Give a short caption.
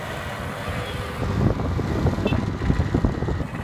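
Wind buffeting a phone's microphone while riding: a loud rushing noise.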